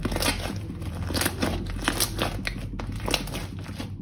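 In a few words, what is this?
crinkling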